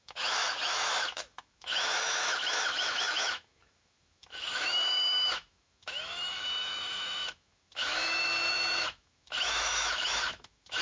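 Milwaukee 2853-20 brushless cordless impact driver, rebuilt with a half-inch anvil, spinning freely with no load in about seven short trigger pulls. The motor whine rises as each pull starts and stops between pulls, as the freshly reassembled tool is test-run.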